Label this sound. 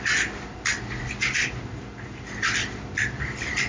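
clothing rustle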